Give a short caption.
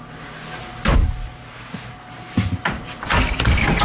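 Wooden pantry cabinet doors being handled and shut.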